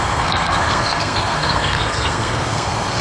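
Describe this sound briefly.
Small birds chirping over a steady outdoor hiss.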